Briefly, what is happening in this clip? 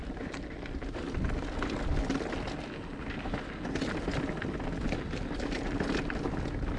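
Mountain bike riding down a dirt trail: tyre noise over dirt and rock.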